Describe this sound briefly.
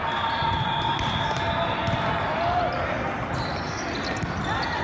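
Din of a large hall during volleyball play: many voices and shouts from players and spectators, with repeated sharp smacks of volleyballs being hit and bouncing.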